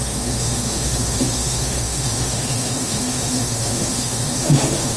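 Bathroom sink faucet running steadily, its stream of water splashing into the basin.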